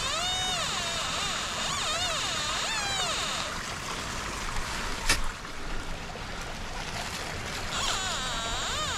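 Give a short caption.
Woodland stream running steadily.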